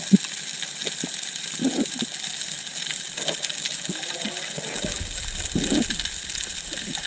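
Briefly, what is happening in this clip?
Underwater ambience picked up by a camera under the sea.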